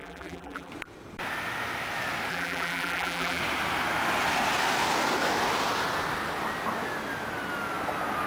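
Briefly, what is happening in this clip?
Fire sirens wailing for a structure fire call.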